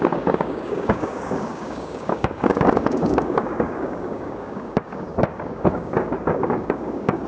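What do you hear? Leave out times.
Fireworks display.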